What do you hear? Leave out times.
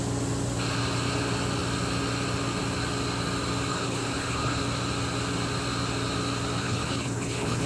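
Fire truck's diesel engine running steadily with a constant low hum.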